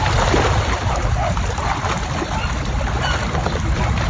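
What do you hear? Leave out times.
Small bay waves lapping and splashing against rocks along a riprap shore.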